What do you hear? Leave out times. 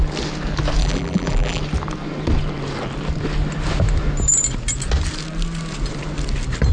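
Metal climbing and rigging hardware clinking, with scattered knocks and rustles as a roped log section is handled up in the tree.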